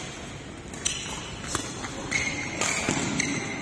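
Badminton rally: several sharp racket hits on the shuttlecock, the loudest about a second in, with players' shoes squeaking and stepping on the court.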